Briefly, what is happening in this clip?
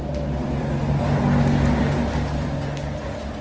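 A cardboard tipping lid on a plastic bucket trap swings under a rat's weight.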